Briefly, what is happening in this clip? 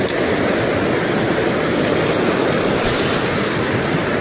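Steady rush of river water flowing over rocks.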